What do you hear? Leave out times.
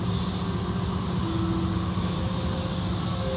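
Automatic tunnel car wash heard from inside the car: water spraying and cloth curtain brushes sweeping over the glass and body, over a steady low hum of the wash machinery.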